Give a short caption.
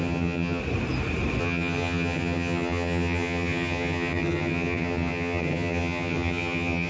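Kawasaki M8 electric multiple-unit train running past close by and pulling out of the station: a steady rumble of wheels on rail, with a constant high-pitched hum over it.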